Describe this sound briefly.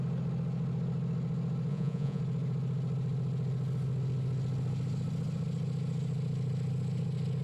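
Class 68 diesel-electric locomotive's Caterpillar V16 engine working hard, a loud, steady, deep drone as it approaches and passes below.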